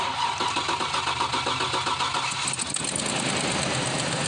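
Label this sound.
car engine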